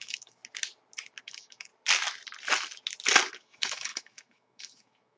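A foil trading-card pack of 2011-12 Panini Titanium hockey cards being torn open and handled: a run of irregular crinkling and crackling rustles that stops near the end.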